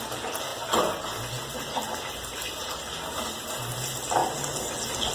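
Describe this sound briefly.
An omelette frying in a pan with a steady, quiet sizzle.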